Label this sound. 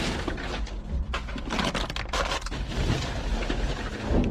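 rustling paper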